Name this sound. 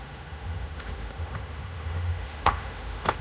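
handling noise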